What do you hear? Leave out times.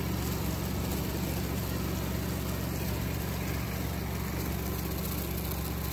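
Mitsubishi combine harvester running steadily while it cuts standing rice, its engine and harvesting machinery giving a constant loud drone.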